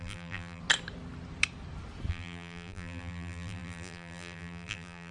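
A few sharp clicks and taps of snails being handled and eaten from a banana leaf, the loudest two about a second and a half and one and a half seconds in, over a low steady rumble.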